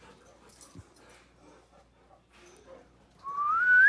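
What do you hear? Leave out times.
Dogs playing with quiet scuffling and pawing on carpet.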